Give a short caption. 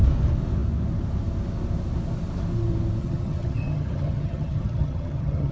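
Cabin sound of a Volvo B9TL double-decker bus on the move.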